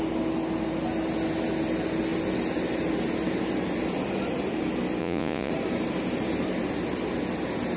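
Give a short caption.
JCB excavator's diesel engine running steadily under load, a loud constant drone with a steady hum, as it lifts and drags a pickup truck slung from its bucket.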